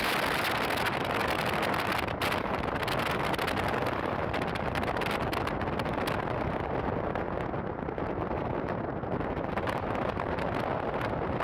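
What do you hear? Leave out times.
Wind rushing over the microphone at an open side window of a moving car, mixed with the car's tyre and road noise.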